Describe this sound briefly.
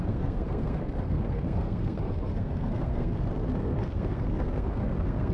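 Steady rush of wind and road noise from a motorcycle cruising at highway speed, about 85–90 km/h, with no clear engine note standing out.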